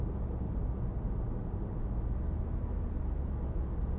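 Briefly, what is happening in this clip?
Road and engine noise inside a 2020 Toyota Corolla Hatchback's cabin while it drives: a steady low rumble.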